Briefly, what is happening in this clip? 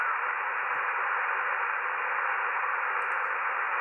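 Icom IC-R71E shortwave receiver giving a steady band hiss from its speaker while being tuned up through the 20-metre band between stations, with no voice coming through.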